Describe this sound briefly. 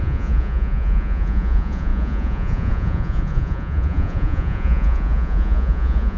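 London double-decker bus driving, heard from on board: a steady low rumble of engine, drivetrain and road, with a hum that rises in pitch a few times as the bus picks up speed.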